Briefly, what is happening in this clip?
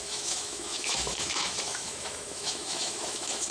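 Three-week-old puppies shuffling and scrabbling about on newspaper: irregular rustling and crinkling of paper and patter of small paws, with an occasional small puppy squeak.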